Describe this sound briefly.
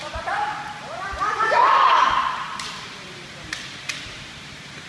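Kendo sparring: sharp cracks of bamboo shinai strikes and stamping thuds on a wooden floor, each exchange with loud shouted kiai.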